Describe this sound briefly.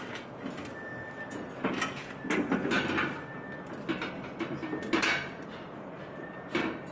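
Irregular metal clanks and knocks from the black steel folding legs of a Longde D7 tile-cutting table, being handled and fitted to its frame, with cardboard packaging rustling between the knocks.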